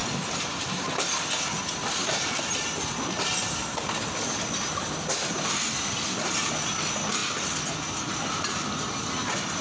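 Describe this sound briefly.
Passenger train rolling through a station: a steady running noise of wheels on the rails that holds even throughout.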